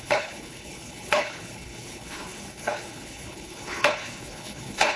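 A chef's knife cutting straight down through a halved red onion and knocking on the cutting board, five separate knocks about a second apart.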